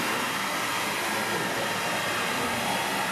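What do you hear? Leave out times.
Handheld hair dryer blowing steadily on high, its whine wavering up and down in pitch as it is swept over the paper.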